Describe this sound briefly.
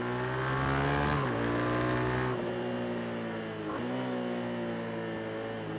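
Yamaha MT-07 (FZ-07) 689 cc parallel-twin engine under hard riding. The revs climb and fall over and over, with slow drops as it slows on the engine before picking up again. The pitch cuts down sharply several times as the throttle is shut or a gear is changed.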